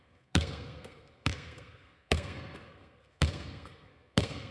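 A basketball bouncing on a hard floor, five echoing bounces about a second apart, each dying away before the next.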